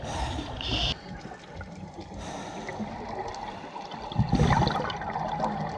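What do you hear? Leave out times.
Scuba regulator exhaust bubbles gurgling, recorded underwater through the camera housing so they sound muffled.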